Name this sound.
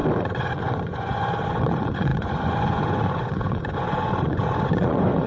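wind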